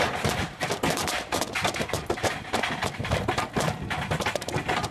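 Metal shopping trolley loaded with potted plants being pushed over paving slabs: its wheels and wire frame rattle and clatter in a dense, uneven run of knocks.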